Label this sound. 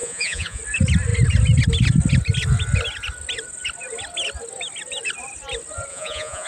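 bird chicks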